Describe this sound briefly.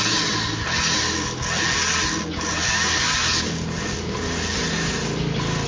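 Flex-shaft rotary tool running, spinning a small wheel blank while a pointed tool is held against it, scraping and turning the part like a lathe. The scraping breaks off briefly several times over a steady motor hum.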